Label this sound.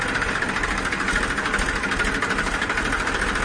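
engine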